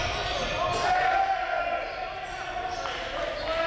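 Basketballs bouncing on a gym floor, with a steady high ringing tone and its overtones held over them.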